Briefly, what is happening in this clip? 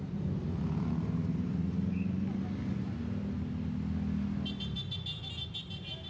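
Motorcade of cars and other vehicles running in traffic with a steady engine and road rumble, and car horns tooting again and again, several at once in places.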